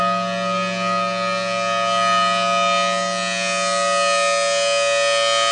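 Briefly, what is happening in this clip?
Federal Signal Thunderbolt 1000AT rotating warning siren sounding a steady alert tone, a held chord from its 5/6 port-ratio rotor. It is loud, and it swells and fades slowly as the rotating horn sweeps toward and away.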